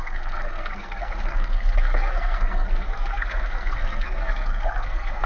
Atkočiškės, Lithuania, flooded
spring, flood. hydrophone in river and geophone on metallic structure above
Utenos apskritis, Lietuva, 28 February 2021